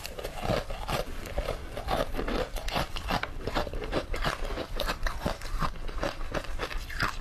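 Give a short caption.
Close-miked crunching and chewing of powdery frozen ice coated in matcha powder: a dense run of small, crisp crackles as bites are taken and chewed.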